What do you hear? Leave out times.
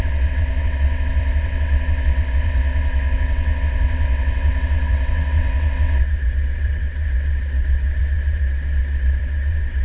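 Radical race car engine idling steadily while the car sits stationary.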